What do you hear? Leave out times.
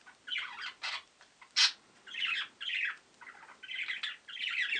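Two 3 mm metal knitting needles clicking and scraping against each other as stitches are knitted: scattered sharp clicks.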